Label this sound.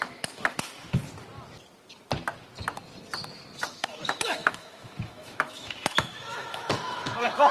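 table tennis ball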